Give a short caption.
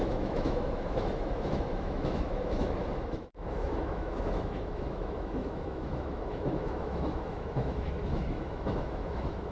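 Onboard running sound of a KiHa 40 diesel railcar: the diesel engine's steady low drone over the rumble of the wheels on the rails.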